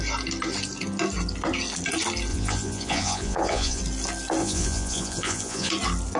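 Cashews being stirred as they roast in hot ghee in a pan: a light sizzle with a spoon scraping and knocking against the pan every second or so.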